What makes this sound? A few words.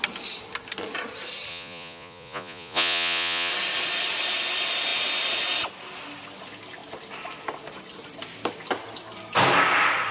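air ratchet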